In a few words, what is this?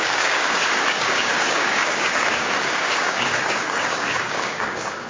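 audience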